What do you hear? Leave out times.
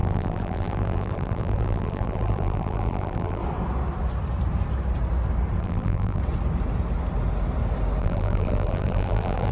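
Steady low rumble of a vehicle driving at highway speed, heard from inside the cab: tyre and engine noise with no break.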